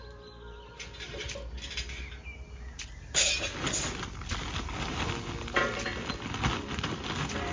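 A run of clattering and clinking of hard objects, starting suddenly about three seconds in after a quiet stretch.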